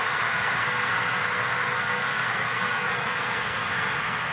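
Distant John Deere 8000R-series tractors and peanut combines running in the field: a steady, even drone with a faint hum through it.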